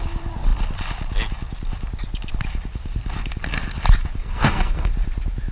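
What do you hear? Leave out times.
Rapid, regular low thumping of footsteps and paws on a dirt trail, muffled through a GoPro housing.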